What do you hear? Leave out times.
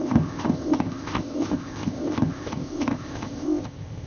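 Epson inkjet all-in-one printer printing a page, its print head shuttling back and forth in a steady repeating whir.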